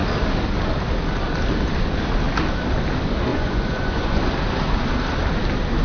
Taipei, Taiwan - Transhipment hall
Transhipment hallㄝ at the station
中正區 (Zhongzheng), 台北市 (Taipei City), 中華民國, May 2016